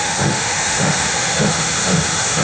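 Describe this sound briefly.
GWR 5700 class pannier tank locomotive 4612.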